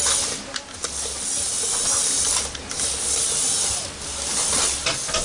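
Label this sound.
toy motor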